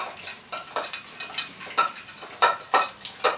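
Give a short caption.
Whippet feeding from a metal bowl on the floor.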